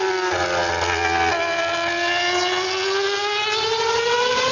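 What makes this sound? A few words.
race car engine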